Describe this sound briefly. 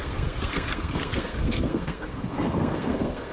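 Off-road dirt bike engine at low, uneven revs as it crawls over rock, with frequent knocks and clatter from the bike.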